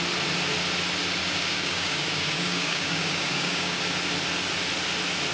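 Steady hiss with a faint low hum under it, unchanging and without any distinct events.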